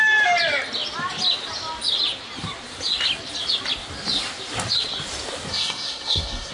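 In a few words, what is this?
rooster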